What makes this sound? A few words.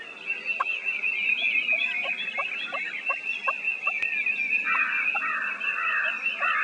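wild turkey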